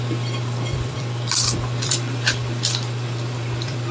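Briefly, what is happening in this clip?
Mukbang eating sounds: scattered wet smacks and crisp clicks of people biting and chewing crispy fried pork intestine and lettuce.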